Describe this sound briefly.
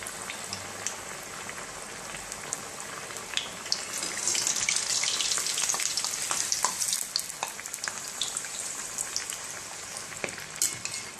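Green chickpea tikkis deep-frying in hot oil.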